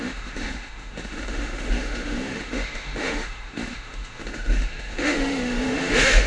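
KTM off-road motorcycle engine revving up and down as the throttle is worked hard, with the revs climbing highest near the end. There is clatter and thumping from the bike going over rough ground.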